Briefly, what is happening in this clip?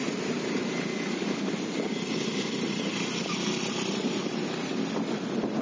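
Steady road-traffic noise from a slow-moving motorcycle: its small engine running and tyre and wind noise, with the rumble of idling buses and cars close alongside.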